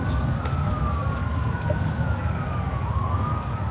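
Emergency-vehicle siren wailing, its pitch slowly rising and falling in long sweeps, over a steady low rumble.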